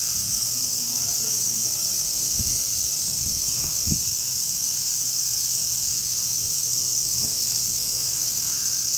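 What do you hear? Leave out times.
A chorus of cicadas shrilling steadily and high throughout.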